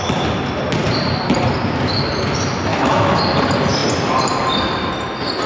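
Basketball game in an echoing sports hall: a ball bouncing on the court, many short high squeaks of shoes on the floor, and players' voices and shouts.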